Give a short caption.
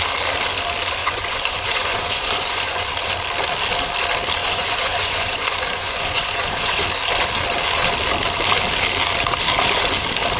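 Titus FTM mountain bike rolling over a dirt trail, the rear hub's freewheel ticking rapidly as it coasts, with constant rattle of the bike and its mounted camera over the rough ground.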